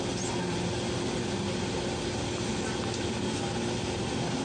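Automatic pancake machine running while it cooks a pancake: a steady motor-and-fan hum with a faint steady tone, and a couple of light clicks about two and a half seconds in.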